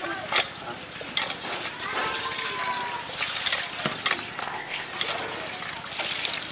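Water splashing as it is poured from a metal pan into a plastic basin of raw meat pieces, filled from a hand-operated water pump, with scattered short knocks and clatters.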